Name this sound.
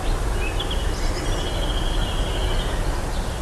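birds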